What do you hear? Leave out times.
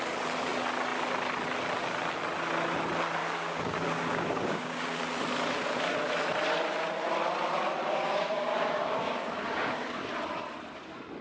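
Bell 407 helicopter's single turboshaft engine and main rotor running at high power.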